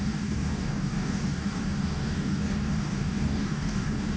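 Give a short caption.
Boeing 787 cabin noise: the jet engines and airflow make a loud, steady, deep rumble with no change in pitch or level.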